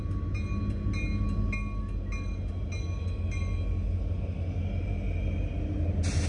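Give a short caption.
Union Pacific diesel locomotives passing close by with a steady engine rumble.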